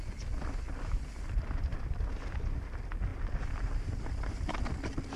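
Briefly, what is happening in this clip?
Wind buffeting the microphone during a fast descent down a rocky trail, mixed with frequent small knocks and rattles from going over loose stones.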